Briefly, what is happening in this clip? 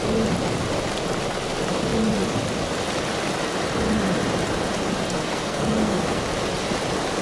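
Heavy rain falling in a steady, loud hiss.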